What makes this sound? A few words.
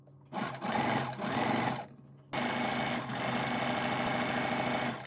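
sewing machine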